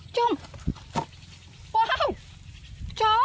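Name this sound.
voice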